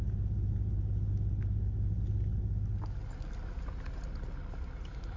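A vehicle's engine running with a steady low hum. About two and a half seconds in it cuts to a quieter low rumble with a few faint clicks.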